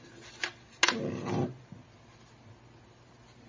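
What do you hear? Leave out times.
Handling noise from a plastic Wi-Fi router being turned over and moved on a desk: a scatter of sharp clicks and knocks.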